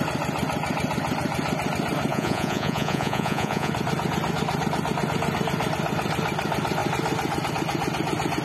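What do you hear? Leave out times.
Single-cylinder diesel engine of a two-wheel walking tractor running steadily while it pulls a trailer over rough ground, its open belt-driven flywheel and pulleys turning.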